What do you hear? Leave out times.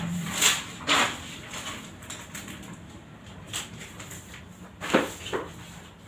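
Large paper chart rustling and crinkling in short, sharp bursts as it is handled and pressed flat against a wall.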